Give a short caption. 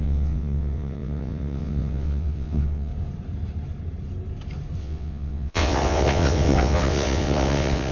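Low, steady rumble with most of its energy at the bottom.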